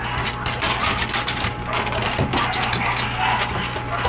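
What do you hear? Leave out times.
Maltese puppy whimpering faintly while it squirms under the handler's hands, with scattered small rustles and scrapes.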